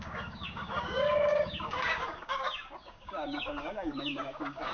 Soundscapes > Other
250718 165525 PH Filipino man feeding chickens
Filipino man (70 years old) feeding chickens outdoor. Here’s my father in law feeding his beloved roosters, chickens and chicks, appealing them with his so special voice call. Great thanks to him for letting me record this moment ! ;-) Recorded in the surroundings of Santa Rosa (Baco, Oriental Mindoro, Philippines)during July 2025, with a Zoom H5studio (built-in XY microphones). Fade in/out applied in Audacity.
ambience, atmosphere, chick, chicken, chickens, chicks, countryside, farm, farmer, feed, feeding, field-recording, Filipino, man, motorcycle, outdoor, Philippines, poultry, rooster, roosters, Santa-Rosa, soundscape, Tagalog, voice